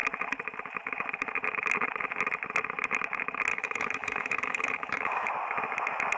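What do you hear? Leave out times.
A mountain bike riding fast over a rough dirt trail, heard through a rider-mounted camera: a continuous rattling clatter with many sharp knocks from the bumps.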